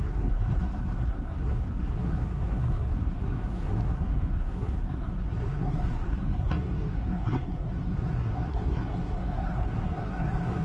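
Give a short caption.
Twin outboard motors on a RIB boat running at high speed, a steady engine drone under rushing wind on the microphone and water noise from the hull.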